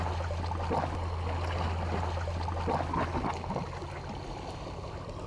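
Sea water lapping and gurgling against the rocks, under a steady low hum, with a few light knocks about a second in and again around three seconds in.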